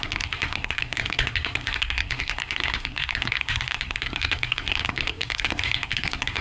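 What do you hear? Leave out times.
Steady fast typing on a 65% mechanical keyboard with lubed Ashkeebs Alexandrite long-pole linear switches, fitted in a QwertyKeys QK65 with an FR4 plate, foam and ABS keycaps.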